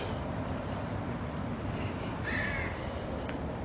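An American crow caws once, about two and a half seconds in, over a steady low outdoor background hum.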